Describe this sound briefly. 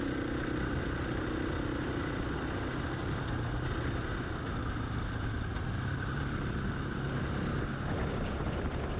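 Off-road motorcycle engine running steadily at riding speed, heard from a camera mounted on the bike itself, with an even rush of wind and tyre noise over it. The engine pitch shifts a little now and then.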